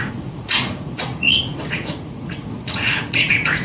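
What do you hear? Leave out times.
Budgerigar chattering.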